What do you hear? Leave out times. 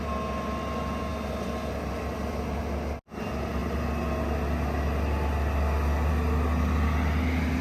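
JCB JS205 tracked excavator's diesel engine running steadily under working load as it digs and moves sand, a constant low drone.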